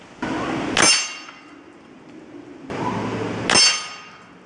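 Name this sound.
air rifle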